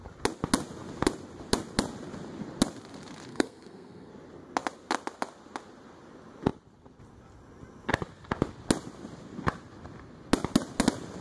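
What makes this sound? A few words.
fireworks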